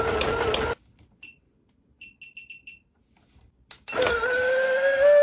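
Motor and gearbox of battery-operated dancing pumpkin toys overdriven from a bench supply at 25 V: a steady whine with a click about three times a second, which cuts off about half a second in. After a near-silent gap with a quick row of faint beeps, the motor starts again at 30 V, louder, its whine slowly rising in pitch.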